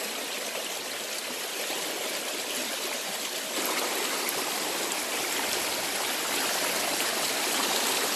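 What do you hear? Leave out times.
Fast-flowing muddy river rushing over rocks in a steady wash of water noise, its loudness stepping up or down suddenly a few times.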